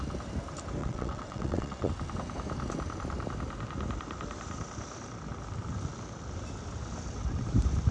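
City street traffic: a steady low rumble of cars on the road, with a louder vehicle passing about seven and a half seconds in. A fast, even ticking is heard through the first half.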